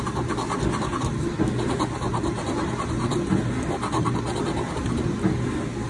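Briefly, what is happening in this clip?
A coin scraping the latex coating off a paper scratch-off lottery ticket in rapid back-and-forth strokes, a continuous rough scratching.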